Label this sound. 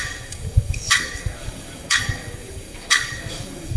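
clock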